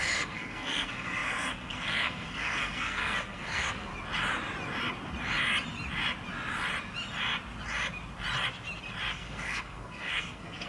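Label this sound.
crow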